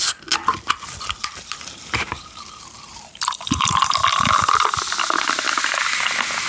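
A canned carbonated drink is opened with a few sharp clicks. From about three and a half seconds in it is poured into a glass of ice, the pour settling into a steady fizz.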